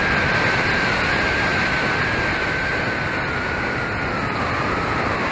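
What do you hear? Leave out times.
Electric motor and propeller of an Avios Super Tucano 1600mm RC model plane heard from on board in flight.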